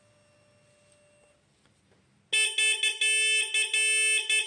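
OSRAM OHS80 motorcycle disc horn sounding about two seconds in: loud, on one steady pitch, chopped into several short honks and then held in a long blast.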